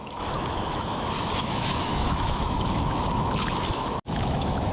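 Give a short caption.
Wind buffeting the microphone over the noise of ocean surf.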